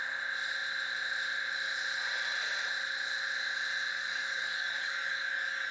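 A 3100 PSI pressure washer running steadily at full pressure, its zero-tip straight jet cutting a trench into wet soil. The note stays even and unchanging throughout.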